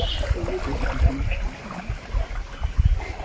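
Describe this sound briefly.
Water trickling and lapping around a small boat moving slowly along a reed bed.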